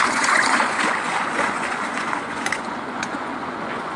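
Newfoundland puppy splashing through shallow snowmelt water, loudest in the first second or so and easing off as it moves away, over a steady rush of running runoff water.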